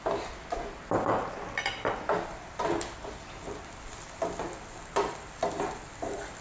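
Wooden spatula scraping and tapping in a nonstick frying pan, about two strokes a second, stir-frying diced Chinese sausage, dried shrimp and onion in oil.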